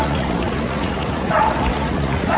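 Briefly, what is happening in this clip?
A dog barking repeatedly: about eight short barks at uneven intervals, over the steady noise of a crowd.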